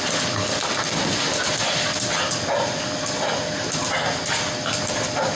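Two small dogs playing on a tile floor: their claws click and skitter on the tiles in quick irregular taps, with a few brief soft dog noises.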